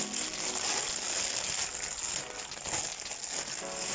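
Glossy plastic gift wrapping crinkling steadily as the package is handled.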